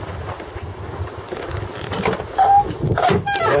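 Car door being opened: low handling noise, then a few sharp clicks and knocks near the end as the latch releases and the door swings open.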